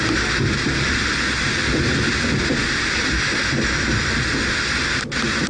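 FM radio receiver giving out static hiss between stations as it is tuned up the band, with a short dropout at each frequency step, three of them near the end. A low irregular rumble runs underneath.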